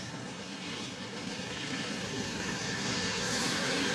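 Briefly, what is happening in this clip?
Compressed-air spray gun hissing as it sprays paint onto a motorcycle fuel tank, over steady street traffic noise, with a few sharp clicks.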